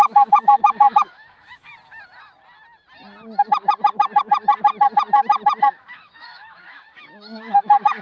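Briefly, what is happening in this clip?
Snow goose calling.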